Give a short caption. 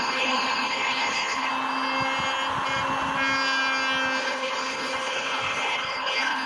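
Hand-held electric router running steadily at high speed while its bit carves a relief pattern into wood: a continuous motor whine over the rasp of the cutting.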